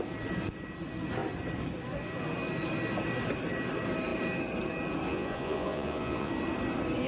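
Steady high whine of a parked airliner's engines running, over a broad rushing noise, growing a little louder about two and a half seconds in. Voices murmur underneath.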